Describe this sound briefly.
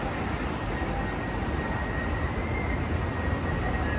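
Steady city traffic din: a continuous low rumble with a faint, thin high tone that wavers above it.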